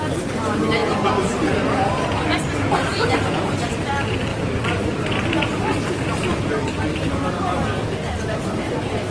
Fontaine de la Trinité, Pl. de la Trinité, Toulouse, France - coffee place
place, coffee, people talk, traffic, street, people walk
Occitanie, France métropolitaine, France, 5 November 2021, ~14:00